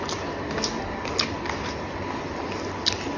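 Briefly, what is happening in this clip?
Close-miked chewing of a mouthful of rice, with irregular soft mouth clicks over a steady low hum.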